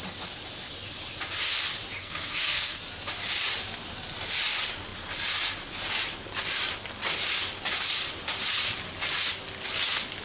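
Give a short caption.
Loud, steady, high-pitched chorus of cicadas.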